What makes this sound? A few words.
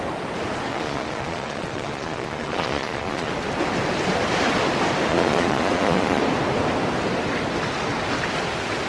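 ocean waves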